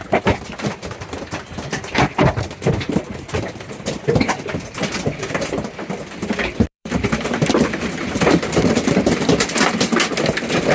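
Hail pelting a truck camper's roof and shell: a dense, irregular patter of hard impacts that grows heavier in the second half, cutting out for a moment about six and a half seconds in.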